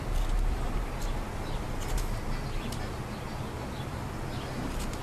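Thin wooden skewer poking through cubes of squash, several faint scattered clicks as it pierces the outer layer that soaking in ash water has hardened, with a couple of low bumps.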